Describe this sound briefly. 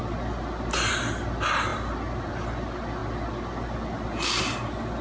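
Three short, sharp breaths through the nose.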